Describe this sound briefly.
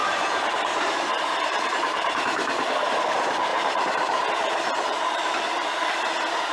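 DB Cargo Class 66 diesel locomotive (EMD two-stroke V12) passing close at speed with a train of box wagons. The engine's note fades as the wagons rush by with a rapid clickety-clack over the rails.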